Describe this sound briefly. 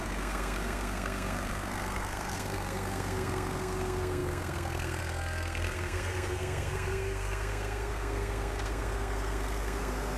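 Mini tractor's engine idling steadily, a low rumble under a droning tone that sags and rises again.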